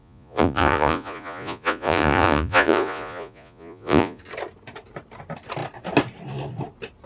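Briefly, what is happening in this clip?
A clear plastic blister tray is being handled and pulled apart, giving crinkling, creaking and tapping of thin plastic with two longer bouts of crinkling.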